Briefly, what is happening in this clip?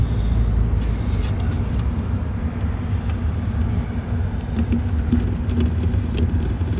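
Steady low rumble, swelling a little at times, with scattered light clicks and rustles from gloved hands handling wires and terminals in an HVAC control panel.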